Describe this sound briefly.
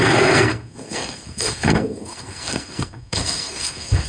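Handling noises.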